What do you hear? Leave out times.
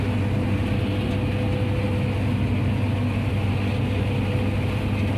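Claas Mercator 75 combine harvester running under harvesting load, heard from inside the cab: a loud, steady drone of engine and threshing machinery with a constant low hum.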